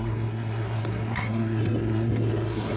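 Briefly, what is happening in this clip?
A boat's outboard motor starts abruptly and runs steadily.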